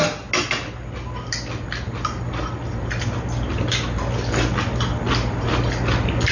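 Metal spoons and chopsticks clicking and scraping against bowls and a metal tray while two people eat, in short irregular clinks over a steady low hum.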